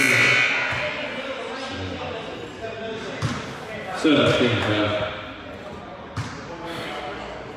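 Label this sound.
scoreboard horn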